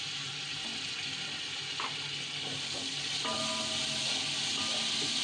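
Whole spices and garlic-ginger paste sizzling in hot oil in a metal pot, stirred with a spatula. The sizzle grows louder about halfway through as a little water goes into the hot oil.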